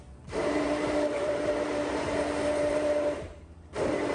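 Handheld immersion blender running in a tall cup of liquid marinade: a steady whirring whine for about three seconds, a brief stop, then a second short burst near the end.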